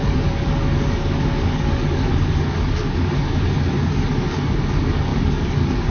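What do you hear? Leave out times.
Steady low rumbling background noise, even and unbroken, with a faint steady hum.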